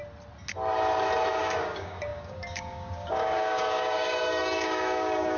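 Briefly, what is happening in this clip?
Freight locomotive's multi-note air horn sounding at a grade crossing.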